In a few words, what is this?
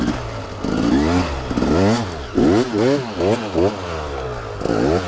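motorcycle engine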